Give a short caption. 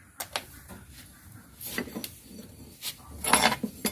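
Irregular metallic clinks and knocks of steel spanners and parts being handled against the steel rear hood and hinge bracket of a Shaktiman tractor rotavator.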